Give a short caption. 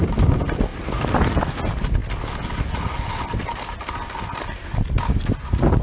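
Touring skis scraping and clattering over icy, wind-crusted snow during a fast downhill run, an uneven stream of rough knocks and scrapes, with wind rushing over the microphone.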